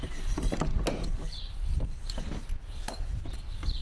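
Handling noise: scattered clicks, knocks and rubbing as a cable and plastic fitting are handled, over a steady low rumble.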